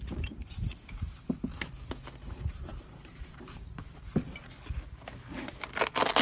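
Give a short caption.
Scattered clicks, rustles and scrapes of an old vinyl armrest cover being pried off its staples and peeled away from the foam and plastic base with a pick and pliers.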